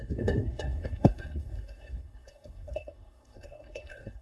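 Bells on a flock of sheep clanking irregularly as the animals move about, over a low rumble, with one sharp knock a little over a second in.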